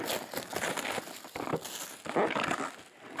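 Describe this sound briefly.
Plastic shrink wrap being torn and crinkled off a 2013 Prizm baseball card box.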